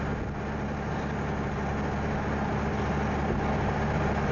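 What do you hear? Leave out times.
1920 Locomobile Model 48's six-cylinder engine running steadily as the car cruises on the road, with wind and road noise in the open body.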